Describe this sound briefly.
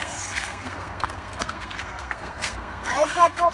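A person's voice.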